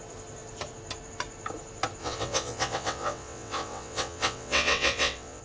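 Spices being tapped out of a small dish into a plastic food-processor bowl: irregular light clicks and taps, with a quick run of louder taps about four and a half seconds in.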